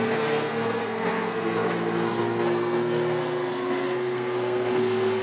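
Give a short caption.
Several sports cars, Ferraris among them, driving past one after another on a race circuit, their engines running at moderate revs. Several engine notes overlap, each slowly rising or falling in pitch as the cars go by.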